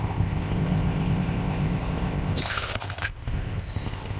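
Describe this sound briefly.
Small motorcycle engine running steadily as the bike rolls.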